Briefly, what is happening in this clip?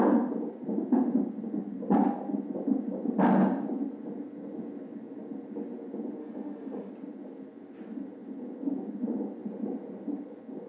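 Fetal heart monitor's ultrasound Doppler sound: a fast, steady whooshing heartbeat at roughly 140 to 160 beats a minute.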